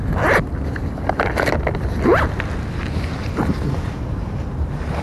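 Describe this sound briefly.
Fishing tackle being handled.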